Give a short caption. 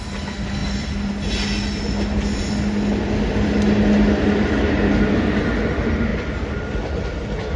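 A train running along the rails.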